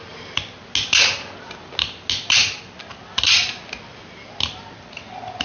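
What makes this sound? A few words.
utility knife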